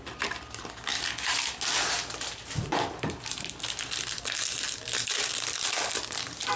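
Trading card pack wrappers and cards crinkling and rustling in irregular bursts as packs are opened and handled.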